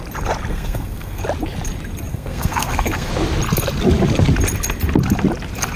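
Hooked chain pickerel thrashing and splashing at the water's surface beside a kayak, with the fishing reel being wound in.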